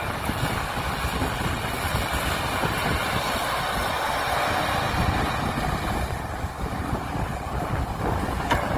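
Heavy diesel engine of construction machinery running steadily.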